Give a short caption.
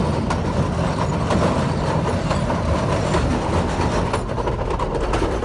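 Diesel train running along the track: a steady engine drone under the quick clickety-clack of wheels over the rails.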